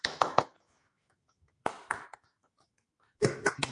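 Scattered hand claps heard over a video call: a quick run of a few claps at the start, one about two seconds in, and a few more near the end.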